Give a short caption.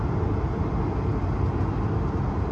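Steady in-flight cabin noise of an Airbus A220-300: an even, low rush of airflow and engine noise heard from a window seat.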